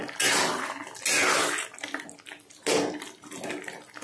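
A flat spatula stirring and scraping through thick, wet tomato pickle mixture in a kadai, giving four wet squelching scrapes over the first three seconds as the tomatoes soften and break down.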